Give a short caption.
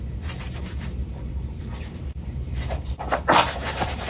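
Hands rubbing and patting dry spice rub into raw pork ribs, a soft rustling and slapping.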